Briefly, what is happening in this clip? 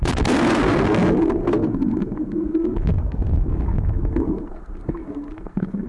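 Sea water splashing and sloshing against a camera held at the surface by a swimmer, with scattered small splashes.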